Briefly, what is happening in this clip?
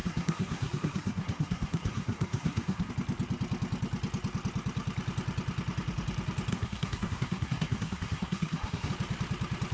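Outrigger fishing boat's small engine running steadily, with a fast, even beat of firing strokes that does not change throughout.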